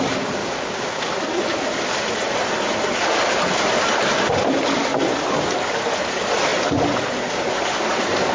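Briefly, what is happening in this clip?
Pool water sloshing and splashing as a polar bear swims and paddles at a large floating buoy.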